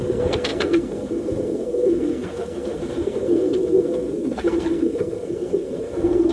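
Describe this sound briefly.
A flock of Serbian highflyer pigeons cooing, many low coos overlapping into a steady chorus, with a few short sharp noises now and then.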